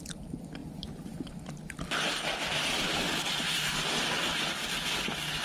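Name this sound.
paper towel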